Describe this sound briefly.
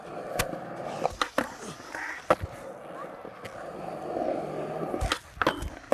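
Skateboard wheels rolling on concrete, with repeated sharp clacks of the board popping and landing.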